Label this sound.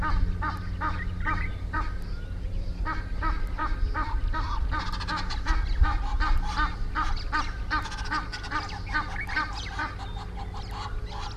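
bird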